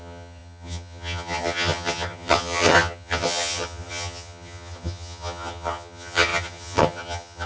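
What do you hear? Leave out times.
A cardboard gift box being handled and unfolded: its flaps and panels rub, slide and scrape, with scattered rustles and a few sharper knocks.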